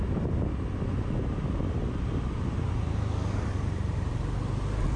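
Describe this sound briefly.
Riding a Honda scooter through street traffic: a steady low rumble of wind on the microphone mixed with the scooter's engine running and other motorbikes nearby.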